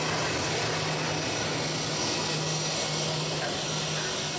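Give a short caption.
Learjet 45's twin Honeywell TFE731 turbofan engines at takeoff power as the jet rolls, lifts off and climbs past.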